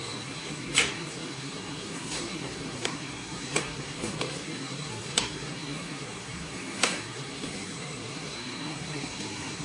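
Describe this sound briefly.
Steady machine hum and rumble of a bakery's round bread oven, with scattered sharp knocks and clinks as dough is worked with a wooden rolling pin and a spiked docking roller on the table.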